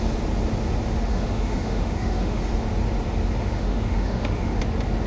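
Steady low rumble of strong wind on the microphone, with a faint steady hum under it and a few brief clicks near the end.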